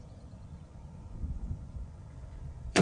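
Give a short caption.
An M136 AT4 84 mm anti-tank launcher firing.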